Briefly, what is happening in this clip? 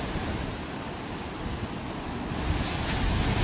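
Ocean surf crashing against a rocky shore.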